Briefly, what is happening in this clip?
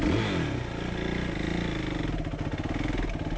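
Suzuki RMX450Z single-cylinder four-stroke dirt bike engine running under way on a rough trail, its pitch rising and falling with the throttle.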